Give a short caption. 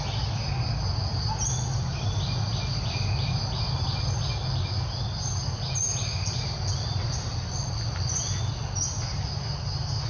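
Steady high-pitched chirring of insects in the trees, with stretches of fast pulsing and a few short high chirps, over a low steady rumble.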